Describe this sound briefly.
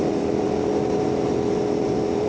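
KTM 990 SMR V-twin with a Leo Vince exhaust, heard from a camera mounted on the bike.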